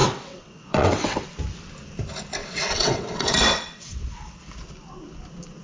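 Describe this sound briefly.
Metal spoon stirring a thick sauce of mayonnaise, hot sauce and honey in a small ceramic bowl: a steady scraping.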